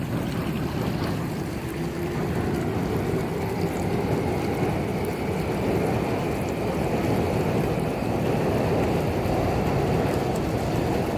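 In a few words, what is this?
creek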